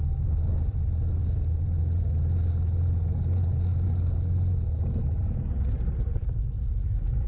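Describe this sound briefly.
Suzuki DR650's single-cylinder four-stroke engine running under way on a gravel road, its pitch stepping up and down a few times as it is shifted and throttled, with wind rushing over the camera and the rattle of the bike over the rough surface.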